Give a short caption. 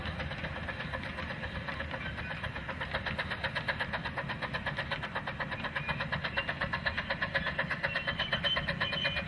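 Quarter-scale live steam train on 9-inch gauge track, hauled by a copy of Denver & Rio Grande locomotive #268, running past at a distance.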